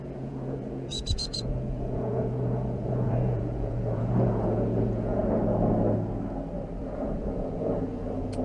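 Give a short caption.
Gundog whistle blown to handle a Labrador on a retrieve.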